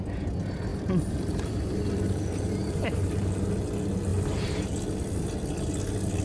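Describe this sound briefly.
Electric shopping cart's drive motor running with a steady low hum.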